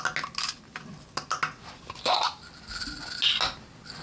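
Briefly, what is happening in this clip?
Small plastic containers of slime mix-ins clicking and rattling as they are opened, shaken and emptied into a glass bowl of loose glitter: a run of sharp clicks and rattles.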